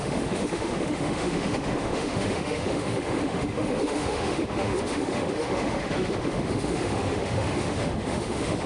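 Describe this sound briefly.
Passenger train running at speed, heard from an open coach doorway: a steady, loud rumble of the wheels on the rails.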